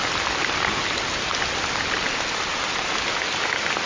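Steady rain: an even hiss with scattered small drip ticks.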